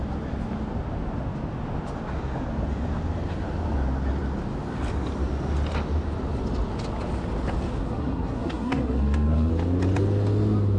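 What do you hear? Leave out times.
Traffic at a city intersection: steady road noise from passing cars.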